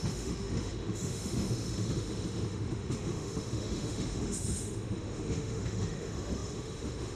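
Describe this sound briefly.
A train of empty passenger coaches hauled by a WAP-4 electric locomotive running close past on the adjacent track. The wheels rumble steadily on the rails with repeated high-pitched wheel squeals.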